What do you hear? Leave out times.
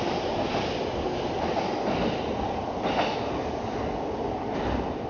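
JR East E657 series limited-express train accelerating away along the platform. Its electric traction motors give a whine that rises in pitch, and wheel clatter builds as the cars pass.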